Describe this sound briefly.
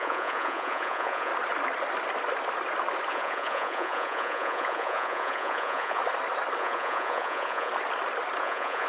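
Shallow rocky stream running over stones through a small riffle: a steady, even rush of water.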